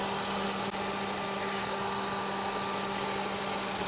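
Honda Ridgeline's 3.5-litre VTEC V6 idling, a steady even hum.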